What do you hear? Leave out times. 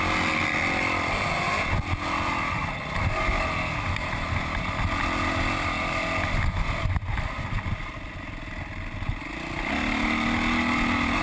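Motocross dirt bike engine racing hard, its pitch rising and falling again and again as the rider opens and closes the throttle through the track's corners and jumps. It is heard close up from the handlebars, loud throughout.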